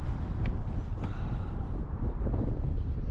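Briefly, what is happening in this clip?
Steady wind rushing and buffeting over an open-air microphone.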